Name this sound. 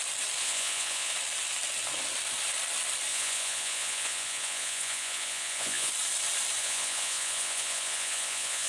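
frying food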